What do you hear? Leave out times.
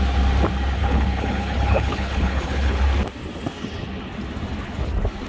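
Ride in an open auto-rickshaw: its small engine running under a heavy low rumble of wind buffeting the microphone, with road and traffic noise around.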